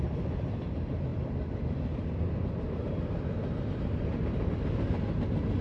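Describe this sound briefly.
Freight train cars rolling past at close range: a steady rumble of steel wheels on the rails with rhythmic clacking, gradually getting louder.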